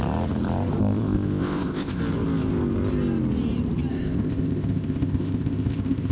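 Motorcycle engines running on the move. The engine pitch falls and rises several times over the first four seconds as the revs change, then holds steady.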